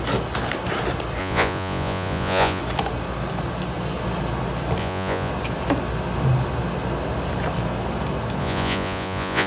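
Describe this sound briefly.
A kitchen knife cutting through packing tape along the seams of a cardboard box: stretches of scraping and slicing, and scattered sharp clicks and taps, over a steady low hum.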